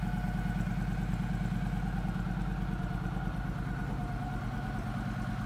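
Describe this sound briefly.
2014 Victory Cross Country's V-twin engine idling steadily through aftermarket Freedom Performance exhaust pipes.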